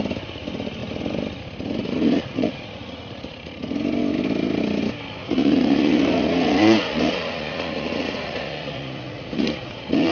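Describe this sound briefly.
Dirt bike engine revving in repeated bursts on and off the throttle while riding a trail.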